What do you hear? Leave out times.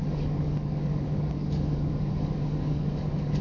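Airbus A319 airliner cabin noise with the jet engines at idle, heard from inside the cabin.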